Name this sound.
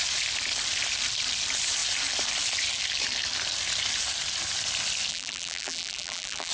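frying fish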